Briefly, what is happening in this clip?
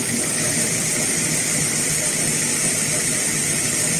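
Toilet-paper and kitchen-towel converting machine running steadily: an even mechanical hum and whir from its motors and turning rollers, with a steady high hiss over it.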